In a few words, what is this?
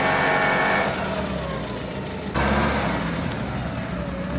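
winch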